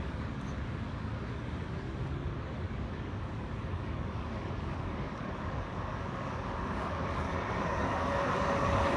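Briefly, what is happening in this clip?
Road traffic, with cars and a truck driving past steadily.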